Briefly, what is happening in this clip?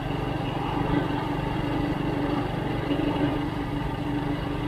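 Engine of the vehicle carrying the camera running at cruising speed, with road and wind noise.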